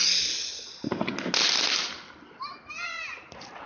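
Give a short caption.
Ground fireworks going off.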